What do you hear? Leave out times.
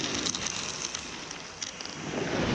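Sea surf washing over and around a camera at the water's edge.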